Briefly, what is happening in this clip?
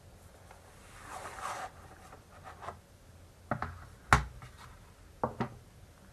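Hands handling a cloth-bound basswood box and the paper booklets inside it.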